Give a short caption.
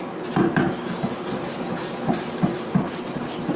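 Wire whisk stirring thick batter in a stainless steel bowl: a soft scraping, with several sharp clinks of metal against the bowl.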